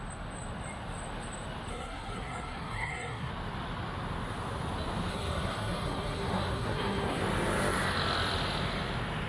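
Steady road traffic noise from passing cars, growing slightly louder, with a brief swell about seven and a half seconds in.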